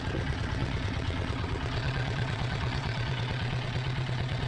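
Fishing boat's engine running steadily with an even, fast throb.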